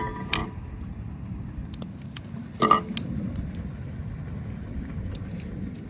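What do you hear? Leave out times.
Scored chestnuts dropped one at a time into an enamel bowl.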